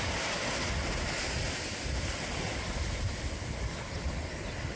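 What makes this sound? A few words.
sea waves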